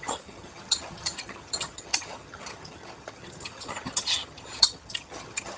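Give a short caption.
Metal chopsticks clicking against a ceramic bowl and plate, along with the chewing of braised monkfish and bean sprouts.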